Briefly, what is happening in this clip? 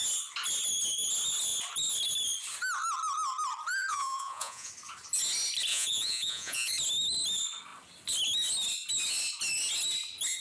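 Several rosy-faced lovebirds chattering and screeching in loud, high-pitched calls, nearly unbroken.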